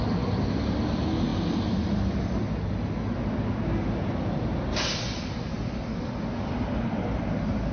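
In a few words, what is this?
bus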